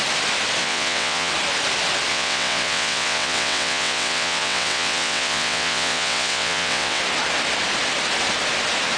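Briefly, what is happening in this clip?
Whitewater rushing steadily through the Eisbach's standing river surf wave, a loud, even hiss of churning water with no break.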